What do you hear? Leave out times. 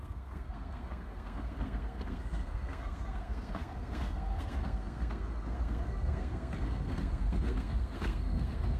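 An R32 New York City subway train rolling past on an elevated track: a steady low rumble with repeated clicks of the wheels over rail joints.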